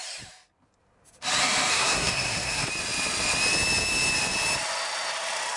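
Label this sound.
drill press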